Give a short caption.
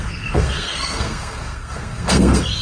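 A flannel overshirt being pulled off.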